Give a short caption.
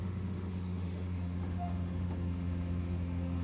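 UAZ off-roader's engine revving hard as the vehicle sits bogged in deep mud, the pitch climbing and falling back several times.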